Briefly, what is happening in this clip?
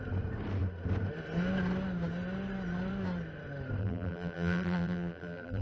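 Stihl FS 460 clearing saw's two-stroke engine revving up and down over and over as its circular blade cuts through saplings and undergrowth, with sharp clicks as the blade strikes stems.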